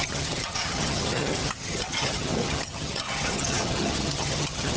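Hotteok frying in shallow oil on a flat griddle, sizzling steadily, with scattered sharp clicks of metal tongs as the pancakes are turned and pressed.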